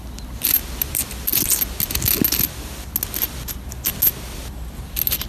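US Lincoln cents clinking against one another as fingers push and sift through a pile of them on cloth, in irregular clusters of sharp metallic clicks.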